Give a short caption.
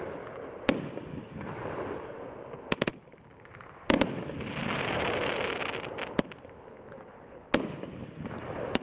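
A 500-gram, 24-shot firework cake firing.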